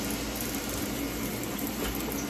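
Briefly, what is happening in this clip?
Beef chunks simmering in their juices in a frying pan on a gas stove, a steady bubbling with a low, even hum beneath it.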